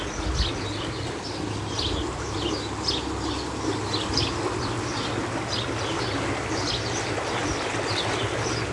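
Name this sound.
creek water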